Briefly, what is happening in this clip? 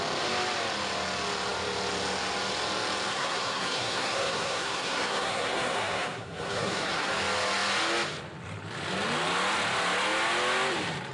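Lifted GMC pickup's V8 on open headers revving hard over and over as the truck churns through deep mud on 44-inch Ground Hawg tires, the pitch climbing and falling with the throttle.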